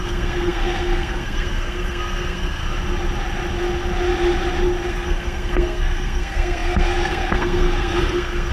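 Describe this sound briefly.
Wind rushing over an action camera's microphone in paraglider flight, with a steady faint tone underneath.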